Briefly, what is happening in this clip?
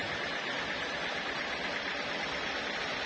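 Sawmill band saw running and cutting lengthwise through a teak slab: a steady, even sawing noise with no breaks.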